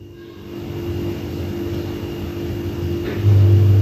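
A steady low hum with a faint constant tone, rising gently in level, with a deeper, louder drone added near the end.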